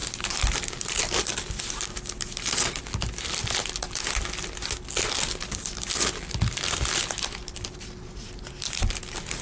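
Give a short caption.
Foil wrappers of 2016 Bowman Platinum baseball card packs crinkling and tearing as the packs are ripped open, with the cards handled in between.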